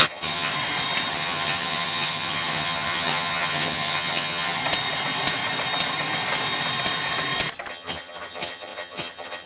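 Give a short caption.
Small geared DC motor of a homemade mini drilling rig running steadily, turning the drill bit into wet soil, with a steady high-pitched whir.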